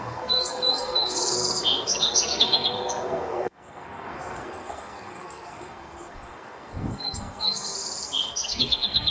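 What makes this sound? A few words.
songbird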